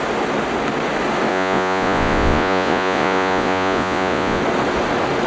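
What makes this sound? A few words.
ocean waves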